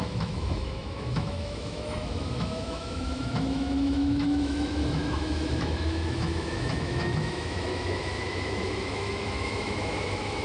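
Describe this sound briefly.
Seibu 2000 series electric train pulling away.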